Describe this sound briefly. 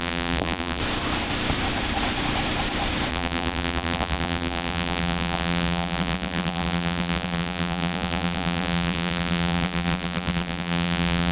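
Pencil scratching on paper in repeated shading strokes.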